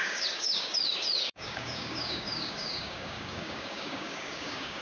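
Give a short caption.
Outdoor birdsong: a songbird repeating runs of quick, high, falling notes over a steady outdoor hiss.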